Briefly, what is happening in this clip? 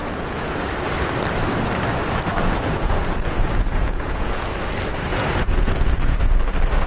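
Boeing 767-300ER freighter's jet engines on landing approach.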